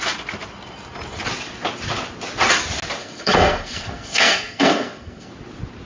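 Household handling sounds: a door being opened and shut, footsteps, and things being put down, with a run of sharp knocks and rustles that are loudest about three and a half to four and a half seconds in.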